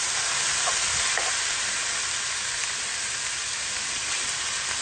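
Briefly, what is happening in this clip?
Raw beef cubes dropped into a hot nonstick wok of fried kroeung paste, starting a loud, steady sizzle the moment they land.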